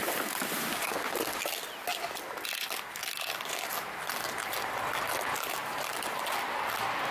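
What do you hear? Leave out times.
Raccoons chewing and crunching dry pet-food kibble.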